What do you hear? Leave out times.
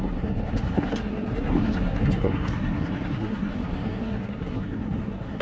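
Steady rumbling noise of a small boat out on the sea, with scattered knocks and clicks.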